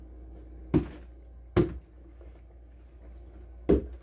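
Hollow knocks of plastic tubs and containers being handled and set down: two single knocks about a second apart, then a quick run of knocks near the end.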